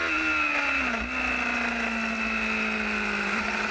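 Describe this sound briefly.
Racing motorcycle's engine at full race pace, picked up by a camera mounted on the bike, with heavy wind rush underneath.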